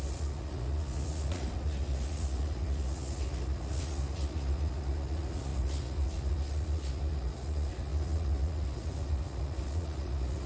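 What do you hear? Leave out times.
Commercial spiral dough mixer running, its motor giving a steady low hum as the hook turns through flour and dough in the steel bowl.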